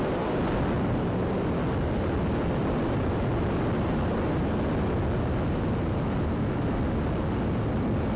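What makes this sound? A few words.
wind noise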